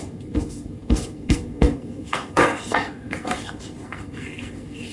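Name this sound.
glue stick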